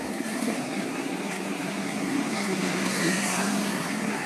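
A motor vehicle engine running steadily in the background: an even drone with a faint low hum.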